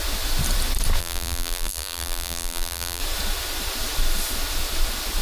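Computer mouse buttons clicking faintly: a few separate clicks, some in quick pairs, over a low steady hum.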